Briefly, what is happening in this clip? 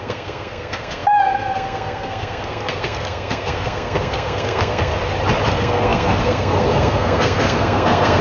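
Diesel multiple-unit railcar approaching on a single track, its running noise growing steadily louder.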